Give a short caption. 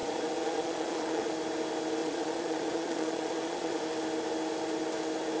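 Robinson R22 helicopter heard from inside the cabin in flight: a steady drone of engine and drivetrain with several constant whining tones, unchanged through a descent.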